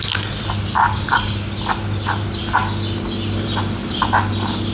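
Palette knife working heavy body white paint on a canvas panel: faint, irregular soft clicks and squelches, over a steady low hum.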